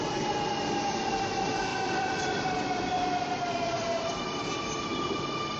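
Sydney Trains double-deck electric train running past the platform as it slows to stop, its wheels rumbling under a whine that falls slowly in pitch; a steadier whine takes over near the end.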